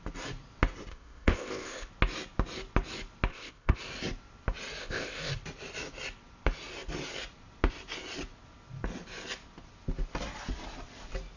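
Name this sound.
scratching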